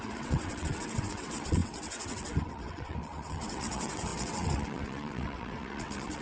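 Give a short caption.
Felt-tip marker rubbing back and forth over paper as an area is coloured in green, a scratchy rustle that comes in strokes, with scattered light thumps.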